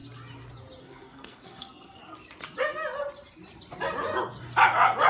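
A dog barking repeatedly, loudest and most rapid in the last two seconds.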